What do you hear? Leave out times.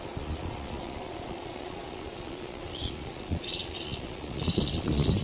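Outdoor summer ambience: insects droning steadily.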